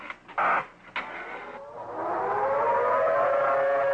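A few sharp clicks, then an outdoor civil defense siren winds up from about two seconds in, its pitch rising into a loud steady wail: the tornado warning alert sounding.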